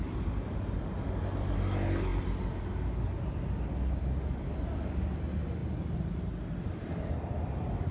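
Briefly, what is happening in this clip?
Street traffic: vehicles passing on the road in a steady wash of road noise.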